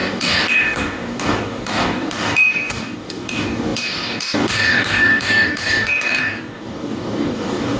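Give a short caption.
Hand hammer striking red-hot steel on an anvil in runs of quick blows, each strike leaving a metallic ring.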